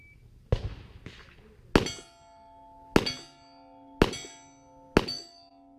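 Shot-timer beep, then handgun fire: two sharp cracks about half a second in, then four shots about a second apart, each followed by the ringing clang of a steel target plate being hit.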